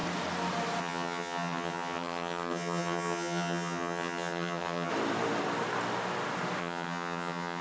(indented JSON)
{
  "title": "Myrtle Av/Fresh Pond Rd, Queens, NY, USA - Traffic in Myrtle Av/Fresh Pond Rd",
  "date": "2022-03-12 16:50:00",
  "description": "Sounds of traffic at the intersection between Fresh Pond Road and Myrtle Avenue.",
  "latitude": "40.70",
  "longitude": "-73.89",
  "altitude": "25",
  "timezone": "America/New_York"
}